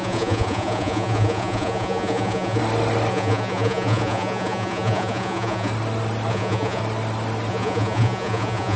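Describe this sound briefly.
Ploughshare mixer's electric drive running with a steady low hum.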